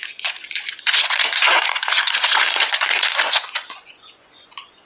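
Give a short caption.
Foil wrapper of a Magic.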